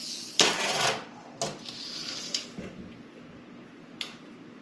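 Steel tape measure being handled along a wooden door: its blade rubs and rasps for about half a second near the start, followed by a few sharp clicks.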